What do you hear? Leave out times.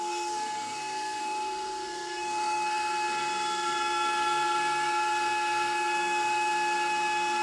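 Hydraulic power unit running a retract cycle: a steady, high-pitched pump whine.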